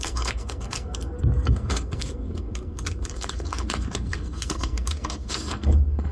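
Scissors snipping across a foil Pokémon trading-card booster pack, then the foil wrapper crinkling as it is pulled open and the cards slid out: a quick, irregular run of small crackles and clicks.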